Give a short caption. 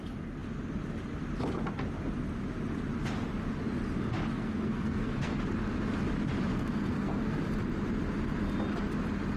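An engine running steadily and slowly getting louder, with a few short knocks scattered through it.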